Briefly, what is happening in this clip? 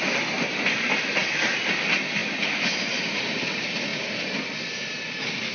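Freight train cars rolling past at close range, their wheels clattering over the rail joints with scattered sharp knocks.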